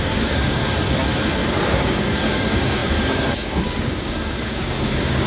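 CNC panel boring machine running: a steady rushing, whirring machine noise with a low hum underneath, dipping slightly about three and a half seconds in.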